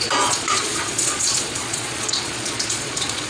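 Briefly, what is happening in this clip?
Batter-coated stuffed spiny gourd fritters deep-frying in hot oil in a steel kadai: steady sizzling with many small crackles and pops.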